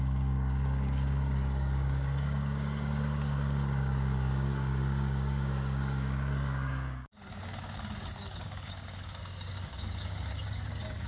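A vehicle engine idling steadily with a deep, even drone. About six and a half seconds in it cuts off abruptly, and a lower, steadier engine hum takes over.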